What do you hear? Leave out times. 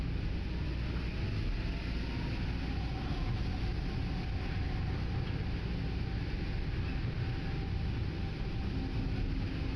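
Yui Rail monorail car running on its rubber tyres, heard from inside.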